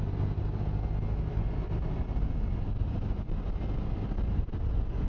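Scooter riding at speed: wind buffeting the microphone in a loud, uneven rumble over the running engine and road noise.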